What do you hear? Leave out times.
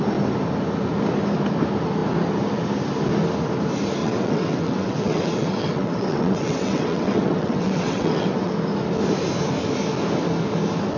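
A bench polishing wheel running with a steady hum.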